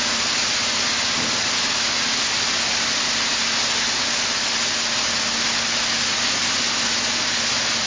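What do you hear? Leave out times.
Vertical packaging machine running, a steady hissing machine noise.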